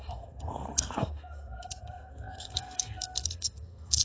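Plastic LEGO pieces and toy figures clicking and rattling as they are handled, with one sharp click about a second in and a cluster of clicks near the end.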